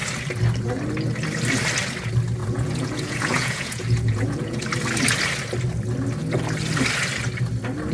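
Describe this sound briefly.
2012 LG top-load washer agitating a large load in its bloom wash action.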